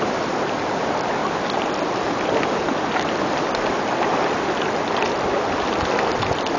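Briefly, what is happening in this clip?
Small waves lapping among the rocks at a lake's edge.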